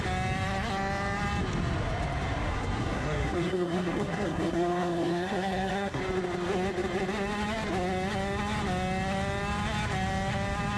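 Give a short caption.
125cc two-stroke ROK shifter kart engine at racing speed. It climbs in pitch in short rising sweeps, each broken off by a gearchange, and drops lower several times before climbing again.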